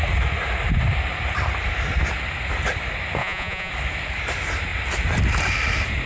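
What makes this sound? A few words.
crow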